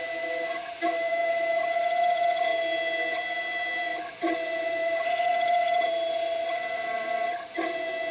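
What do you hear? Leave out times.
A 6040 CNC router spindle whines steadily while a small end mill cuts an aluminium plate, with irregular scraping and ticking from the cut.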